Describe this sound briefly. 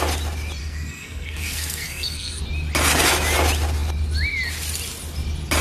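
A small metal toy shovel scraping and scooping loose gravelly soil off concrete.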